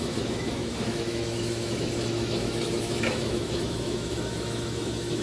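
Hydraulic scrap metal baler running with a steady machine hum from its pump and motor, with a short faint scrape about three seconds in.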